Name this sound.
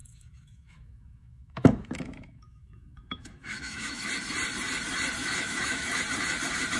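lapping plate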